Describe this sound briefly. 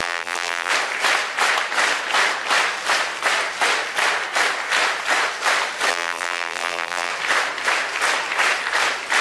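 Concert audience applauding at length, the clapping settling into a steady rhythmic beat.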